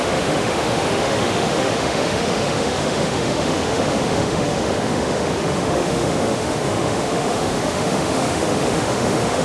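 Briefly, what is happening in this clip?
Sea surf breaking on a sandy beach: a steady, rushing wash of waves with no single crash standing out.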